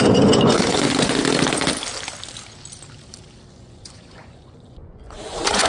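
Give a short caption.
Glass breaking and crunching.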